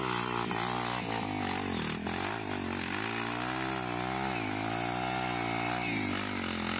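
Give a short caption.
Trail motorcycle engine revving hard on a steep hill climb, its pitch rising and falling again and again as the throttle is worked.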